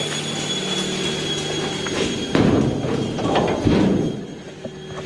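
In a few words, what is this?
milking machine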